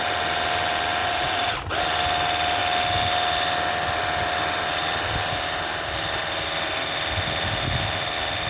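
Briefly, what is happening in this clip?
Cordless 48 V battery-powered pressure washer gun running with the trigger held, its motor and pump giving a steady whine over the hiss of the water jet striking concrete. There are a few brief breaks in the sound.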